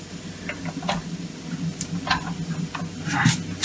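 Mostly quiet, with a low steady hum and a few faint, scattered ticks and clicks.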